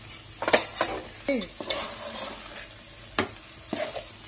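A steel ladle stirring taro pieces and spice powders in an aluminium pot, scraping and knocking against the pot several times, over a faint sizzle of frying oil.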